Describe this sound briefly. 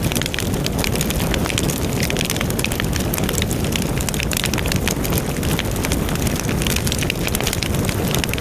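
A steady crackling hiss, dense with small sharp pops and snaps scattered irregularly throughout.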